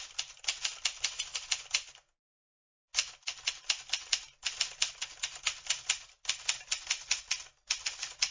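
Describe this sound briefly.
Manual typewriter typing in fast runs of sharp key strikes with short pauses between them.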